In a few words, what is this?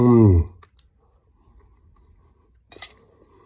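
spoon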